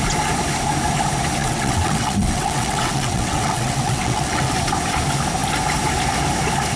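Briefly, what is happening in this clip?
Shallow creek water running steadily over stones.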